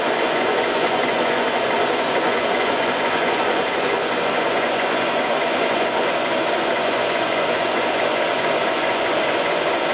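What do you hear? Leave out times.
Film projector running: a steady whirr and fast mechanical clatter from its motor and film-advance mechanism, unchanging throughout.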